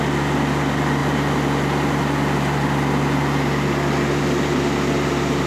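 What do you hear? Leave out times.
John Deere garden tractor's engine running steadily at a constant speed, a loud even hum.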